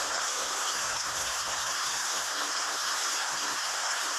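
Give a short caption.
Heavy rain falling steadily on broad leaves and wet ground, a dense, even hiss that does not let up.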